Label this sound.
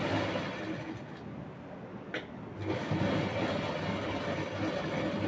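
sewing machine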